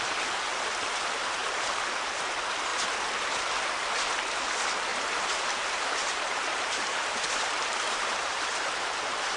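A creek running over rocks: a steady, even rush of water.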